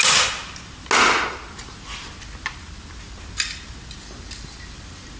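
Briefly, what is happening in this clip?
Aluminium snap frame being handled and pressed, giving irregular sharp clicks and knocks, some in quick clusters, with quiet gaps between them.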